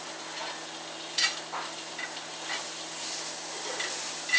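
Onion strands frying in hot grease in a skillet, a steady sizzle, as they are cooked until a little crispy. A spoon stirring them clinks sharply against the pan a few times, once about one and a half seconds in and again near the end.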